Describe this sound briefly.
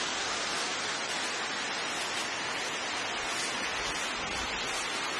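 Steady rush of flowing river water, an even hiss with no separate splashes.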